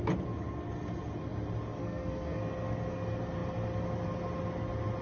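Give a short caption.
Hydraulic briquetting press running while it compacts copper chips: the steady hum of its hydraulic pump unit.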